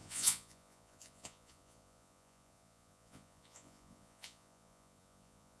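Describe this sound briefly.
Small plastic Lego bricks clicking and clacking as they are handled and pressed together, in scattered bunches of sharp clicks.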